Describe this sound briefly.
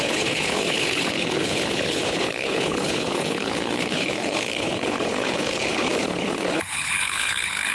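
Motocross bike engines racing, heard onboard one bike.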